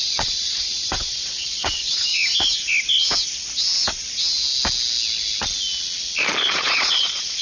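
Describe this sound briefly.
Forest ambience: small birds chirping in repeated short trills over a steady high insect hiss.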